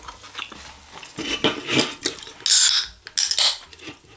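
Chewing of grilled beef, then a tall aluminium beer can cracked open by its pull tab: sharp cracks and two short hisses of escaping gas a little past the middle.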